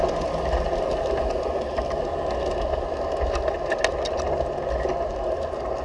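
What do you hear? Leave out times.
G scale model train running along garden track, heard up close: a steady mechanical whirr from its motor and gearing, with wheel clicks and rattle over the rails.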